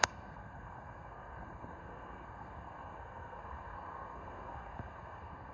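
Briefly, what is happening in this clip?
A golf iron striking the ball off the fairway.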